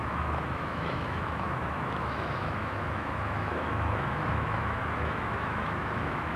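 Steady outdoor background noise: a low rumble and an even hiss with no clear single source, and a few faint ticks.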